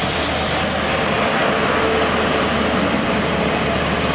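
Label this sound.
diesel train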